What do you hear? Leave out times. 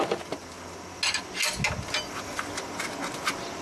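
Insects chirping steadily in the background, with scattered light clicks and knocks of hands and tools on the engine.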